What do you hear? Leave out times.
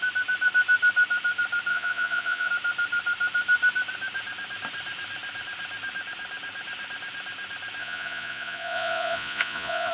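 Glider's audio variometer sounding a steady high tone that slowly rises and falls in pitch, breaking at times into rapid beeps, the signal that the glider is climbing in lift, over a steady hiss of airflow in the cockpit.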